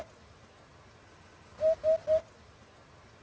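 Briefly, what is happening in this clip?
Eurasian hoopoe calling.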